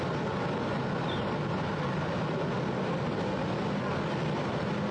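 Motorcycle engine running steadily, with people talking around it.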